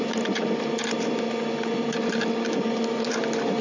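Light clicks and taps of small stationery items, a plastic card among them, being handled and set down on a desktop, scattered irregularly over a steady background hum.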